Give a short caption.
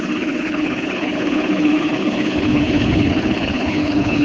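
G-scale model train running on an outdoor garden railroad track: a steady rolling, mechanical noise.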